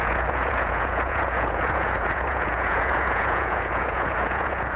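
Audience applauding: many hands clapping in a steady, dense patter that eases slightly near the end, over a steady low hum.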